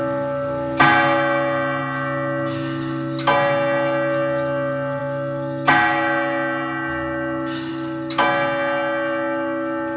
Dubrovnik, city tower bells - counting hours
recorded at the top of the tower, near the winding up mechanism